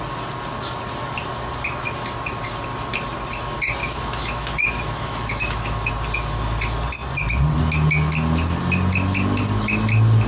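Marker pen squeaking on a wall chart in many short strokes as a line of text is written. A low drone rises under it in the last few seconds.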